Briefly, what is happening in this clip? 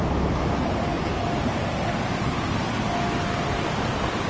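Steady rush of a fast mountain stream: an even, unbroken hiss of running water.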